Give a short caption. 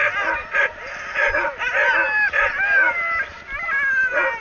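A team of sled dogs (huskies) barking, yipping and howling together in a constant, overlapping clamour.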